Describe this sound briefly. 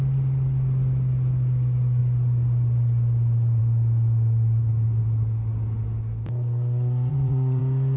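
Honda Civic Type R EP3's four-cylinder engine heard from inside the cabin on the highway, with a loud drone.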